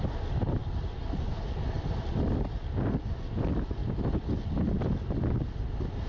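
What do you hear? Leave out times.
Loud wind buffeting the microphone of a camera carried on a road bike ridden fast, a dense low rumble that gusts unevenly.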